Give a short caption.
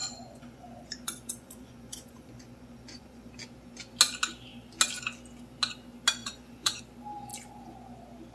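Metal spoon and fork clinking and scraping on a plate of fried rice during eating, a dozen or so sharp clinks at irregular intervals, over a steady low hum.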